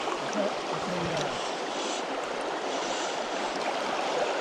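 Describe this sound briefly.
Shallow stony stream running over a riffle, a steady rush of water.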